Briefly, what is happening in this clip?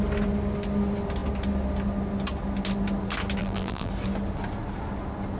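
Portable gas stove burner hissing steadily with a low hum under a titanium mug of water.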